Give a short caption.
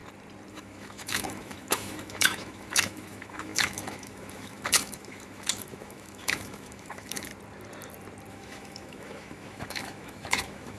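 Close-miked chewing of rice and curry eaten by hand.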